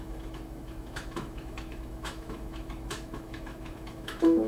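Irregular faint clicks and ticks over a steady low hum, then a brief pitched tone near the end, the loudest sound.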